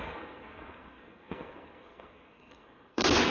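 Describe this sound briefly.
Aerial firework shells bursting.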